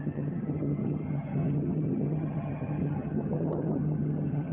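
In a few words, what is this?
jet airliner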